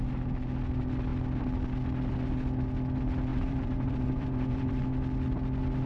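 Mercury outboard motor running at a steady cruising speed on a planing speedboat, a constant low engine hum of unchanging pitch, with the rush of water from the wake.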